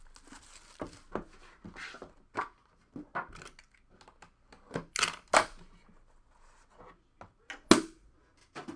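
Plastic shrink-wrap torn and crinkled off a sealed cardboard trading-card box. Then the cardboard box is slid apart and handled, with several sharp knocks and scrapes, the loudest about seven and a half seconds in.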